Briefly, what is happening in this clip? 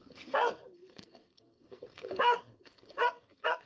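Roosters clucking in a run of short, evenly spaced calls.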